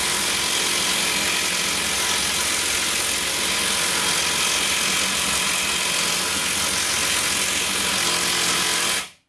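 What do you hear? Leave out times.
Makita 40V XGT cordless impact wrench hammering steadily as it drives a 300 mm by 12 mm screw bolt into timber, the rapid impacts running unbroken under load.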